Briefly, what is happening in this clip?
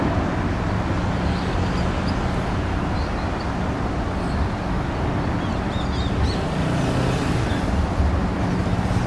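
Outdoor ambience at the water's edge: a steady low hum under a wash of background noise, with small birds chirping repeatedly.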